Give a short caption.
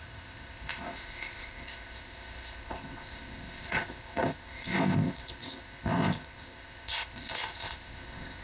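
Scattered faint clicks and rustles of small tools and materials being handled on a fly-tying bench.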